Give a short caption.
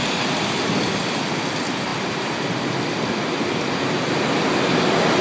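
Dense city intersection traffic, many motor scooters and cars idling and pulling through together.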